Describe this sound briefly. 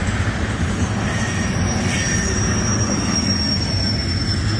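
Norfolk Southern trash train's container-loaded freight cars rolling steadily past, a loud continuous rumble of steel wheels on rail.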